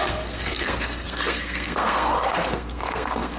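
Packaging being handled as a small cardboard retail box is opened and emptied: cardboard flaps scraping, with paper and plastic rustling in several uneven bursts and a few sharp clicks.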